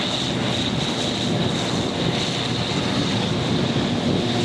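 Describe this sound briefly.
Slovenian class 664 diesel locomotive working hard, its engine thrash heard loud and steady from the train it is hauling, with a steady high whine over the engine noise.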